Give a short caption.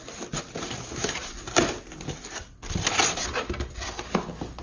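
Cardboard shipping box being opened by hand: packing tape and cardboard ripped and torn in irregular bursts.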